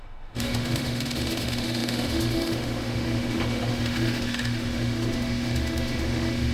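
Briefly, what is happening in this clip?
Light metallic clicks and handling knocks.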